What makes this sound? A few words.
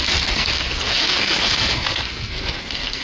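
dry leaves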